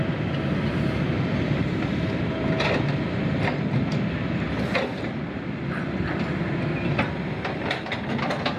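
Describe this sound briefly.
Kobelco hydraulic excavators at work digging mud.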